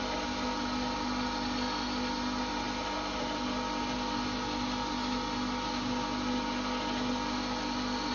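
Whetstone grinder running steadily with a motor hum, while the tip of a spindle gouge held in a plywood jig is rolled against the turning stone wheel.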